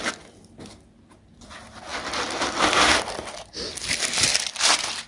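White foam packing insert being rubbed and pulled by hands as a small piece is worked out of its cutout: scratchy rustling in a few separate bursts.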